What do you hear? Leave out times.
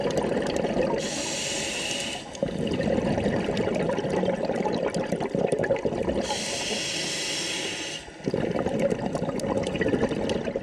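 Scuba diver breathing through a regulator underwater.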